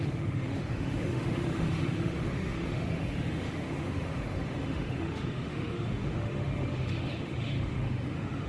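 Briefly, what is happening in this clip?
Steady city street traffic: a continuous low rumble of cars, with a few faint short chirps and ticks over it.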